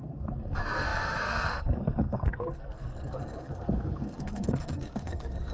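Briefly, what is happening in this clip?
A scuba diver breathing through a regulator underwater.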